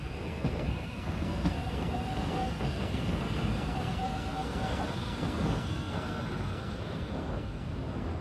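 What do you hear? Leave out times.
Bayerische Zugspitzbahn train running on the rails.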